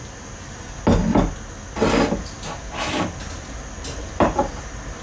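Kitchen handling sounds: two quick knocks about half a second in, then two short noisy scrapes, then another knock near the end. These fit a glass jar and a small bowl being set down and moved on a hard countertop.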